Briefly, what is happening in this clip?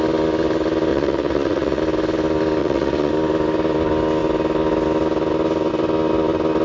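Yamaha F1ZR two-stroke single-cylinder motorcycle engine running steadily at a constant cruising speed, heard from the rider's seat.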